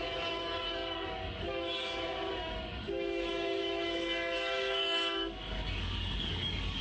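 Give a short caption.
Diesel locomotive horn, a chord of several tones, blowing the grade-crossing signal.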